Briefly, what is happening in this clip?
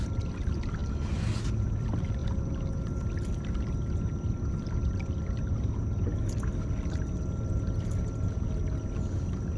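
Steady low rumble of a fishing boat's surroundings on the water.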